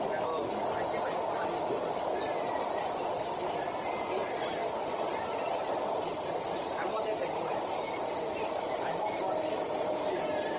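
Cabin noise of an SMRT Kawasaki Heavy Industries C151 metro train running between stations: a steady rumble of wheels and running gear. A faint steady whine comes in over the rumble in the second half.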